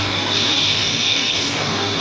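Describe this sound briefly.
Metal lathe running under cut: a steady low hum from the machine.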